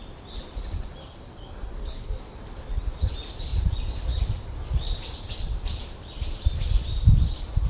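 Small birds chirping in quick, repeated high notes, busiest in the second half, over irregular low thumps of footsteps.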